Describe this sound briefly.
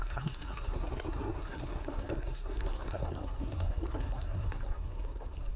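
Water sound heard underwater: a steady low rumble.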